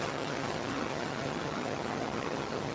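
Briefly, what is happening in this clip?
Hurricane wind blowing through trees: a steady, unbroken rush of noise.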